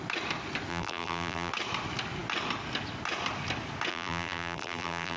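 Bulldozer's steel crawler tracks clanking as it travels: sharp clacks about every three-quarters of a second, with lighter clicks between them.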